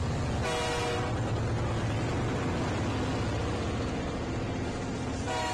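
A consist of BNSF diesel locomotives passing close by, engines running with a steady low rumble. A locomotive air horn sounds a short blast about half a second in, and a longer one begins near the end.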